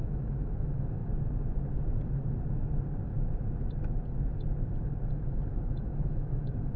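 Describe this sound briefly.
Car cabin noise while driving on a highway: a steady low rumble of tyres and engine.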